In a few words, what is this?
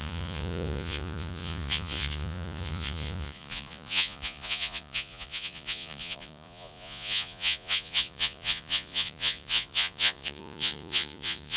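fish scaling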